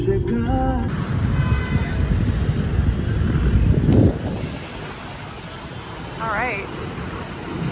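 Outdoor traffic noise: a low rumble that swells to a loud peak about four seconds in and then drops away, followed by quieter street ambience with a brief wavering voice-like sound near the end.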